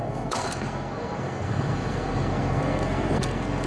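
Steady low outdoor rumble like a vehicle engine running nearby, with a sharp click about half a second in and a fainter one near the end.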